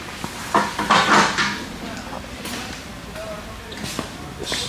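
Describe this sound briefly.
The removable sheet-metal access panel of a test bench cabinet being taken off and handled, with metal clunks and rattles.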